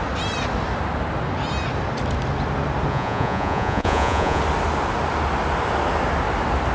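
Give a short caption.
Steady rumble of road traffic.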